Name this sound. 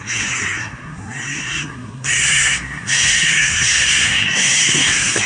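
crow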